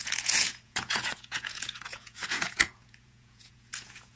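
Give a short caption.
A cardboard LEGO set box being torn open, heard as several bouts of tearing and crinkling.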